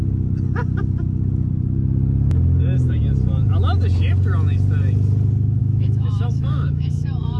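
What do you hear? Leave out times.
1971 VW Beetle's air-cooled flat-four engine running as the car drives, rising and falling in pitch several times as it revs and shifts. It is heard partly inside the cabin and partly from outside as the car passes.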